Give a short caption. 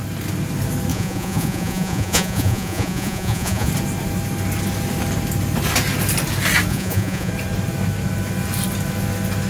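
Airliner cabin ambience: the steady low hum of the aircraft's air system, with a faint steady whine above it and a few scattered clicks and knocks.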